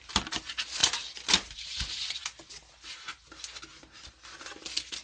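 Football trading cards being handled by gloved hands: scattered light clicks, taps and rustles as cards are sorted and set down.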